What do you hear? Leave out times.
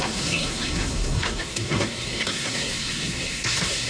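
Raw chicken fillets sizzling as they are laid on a hot grill grate, with metal tongs clicking against the grate and the pot now and then.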